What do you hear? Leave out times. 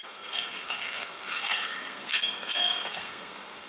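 Handheld rotary tool spinning a felt polishing wheel against the inside of a moka pot's lower chamber.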